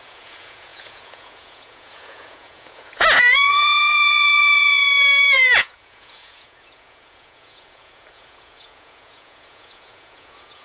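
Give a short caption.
Insects trilling steadily.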